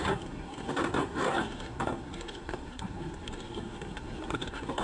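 Sheets of paper being shuffled and handled close to the microphones: short rustling bursts through the first two seconds and once more near the end.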